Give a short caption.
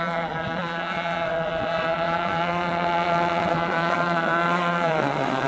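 Radio-controlled model racing boat running at speed, a steady high engine note that wavers in pitch as the boat turns.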